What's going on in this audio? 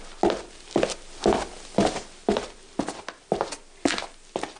footsteps shoes walk hard floor stone patio nice
recorded with Sony PCM-D50, Tascam DAP1 DAT with AT835 stereo mic, or Zoom H2